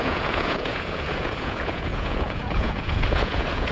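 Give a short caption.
Sled runners scraping and rumbling over a packed-snow toboggan run at speed, with wind on the helmet or sled camera's microphone.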